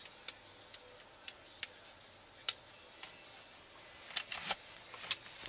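Irregular sharp clicks, a few a second apart, from keys being pressed on a patrol car's laptop, then a cluster of louder knocks and rustles near the end as the body-worn camera is jostled.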